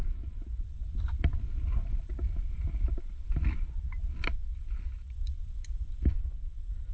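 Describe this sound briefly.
Wind buffeting a GoPro's microphone as a steady low rumble, with scattered irregular knocks and scuffs of climbing over rock.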